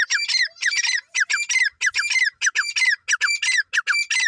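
A francolin (teetar) calling loudly: a fast, steady series of short calls, each a quick downward-sliding note, about three a second, which stops abruptly near the end.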